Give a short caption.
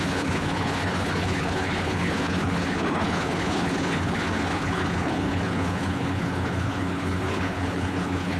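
Gas-heated pork rind batch fryer running: a steady machine hum with several low tones under an even hiss, from the fryer's motor and burner and the rinds frying in oil.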